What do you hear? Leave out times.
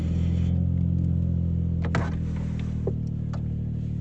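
Small clicks and rattles.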